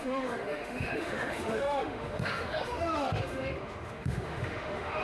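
Several dull thuds of a soccer ball being kicked on artificial turf, the loudest about three-quarters of the way through, over a background of overlapping voices calling and talking in a large echoing indoor hall.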